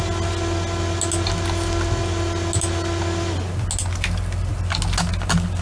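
Computer keyboard typing and clicking: scattered short sharp clicks, irregular, over a steady low hum. A steady tone underneath stops about three and a half seconds in.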